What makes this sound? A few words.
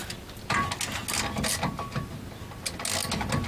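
hand tools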